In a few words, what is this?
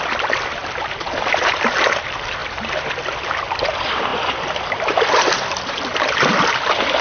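sea waves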